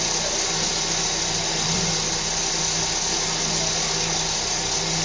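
Steady low mechanical hum with a constant hiss, even throughout, with no distinct knocks or calls.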